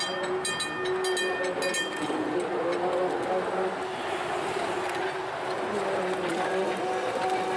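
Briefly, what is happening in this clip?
Muni K-type streetcar 178, a 1923 Bethlehem-built 'iron monster', running along street track: a wavering motor and gear whine over a steady rumble and rattle of wheels on rail.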